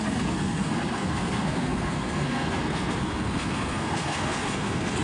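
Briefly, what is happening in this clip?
A freight train's cars rolling past: a loud, steady noise of steel wheels on rail.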